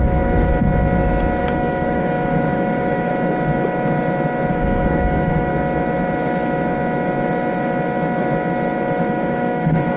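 Electric trolling motor running with a steady hum of several pitched tones. A short burst of noise comes near the end, and then the sound cuts off abruptly.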